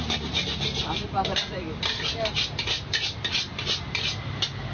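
Metal spatula clinking and scraping against a wok in quick rhythmic strokes, about four or five a second, as food is stir-fried.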